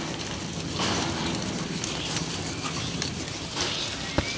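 A flock of sheep and goats walking along a paved road, many hooves pattering and clicking steadily on the hard surface. There is a single sharp knock near the end.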